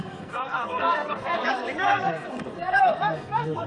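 Several people's raised voices calling and chattering over one another at a football match, loudest about three seconds in.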